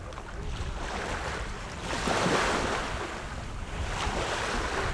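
Ocean surf washing against the shore, with wind rumbling on the microphone; a wave surge swells loudest a little over two seconds in and another builds near the end.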